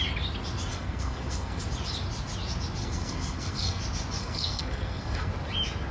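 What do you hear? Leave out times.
Small birds chirping.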